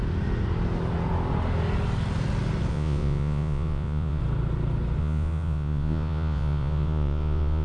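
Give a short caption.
Motorbike riding along a wet road: steady engine and road noise with a heavy low rumble of wind on the microphone.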